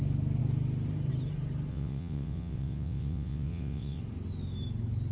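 An engine running with a steady low hum, a little louder in the first second, then easing. From about three seconds in, a bird gives several thin, high whistled notes that slide in pitch.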